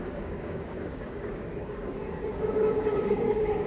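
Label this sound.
train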